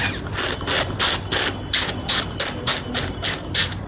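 Handling noise: about a dozen short scratchy rubs, roughly three a second, from a hand or clothing rubbing close to the smartphone's microphone.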